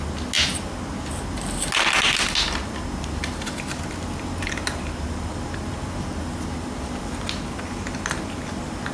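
A single knock about half a second in, then a quick clatter of cat food pieces spilling onto the cardboard floor of the box, released when the cat paws the ping pong ball stopper. A few faint ticks follow as the cat eats the food off the cardboard.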